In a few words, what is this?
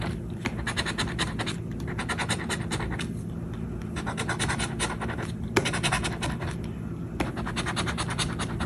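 scratch-off ticket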